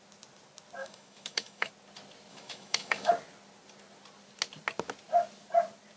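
Scattered sharp clicks and taps from a laptop being handled at its lid and power button, with a few short squeaky whines, the loudest near the middle and near the end.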